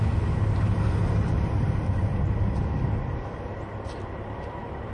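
Steady low rumble of an idling engine, a little quieter from about three seconds in.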